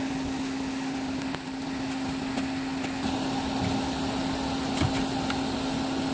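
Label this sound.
vehicle idle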